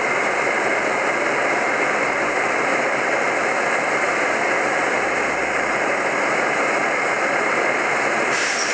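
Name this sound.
heat gun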